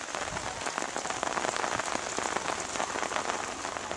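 Steady rain falling on flooded rice paddies, an even hiss made of many small drop impacts on standing water.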